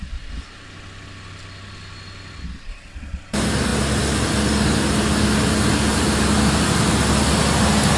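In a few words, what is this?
almond sweeper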